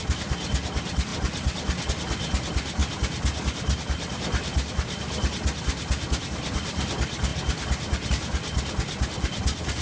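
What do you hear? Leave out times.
1911 Rumely OilPull Model B tractor's slow-running two-cylinder kerosene engine, running steadily with even, regular exhaust beats.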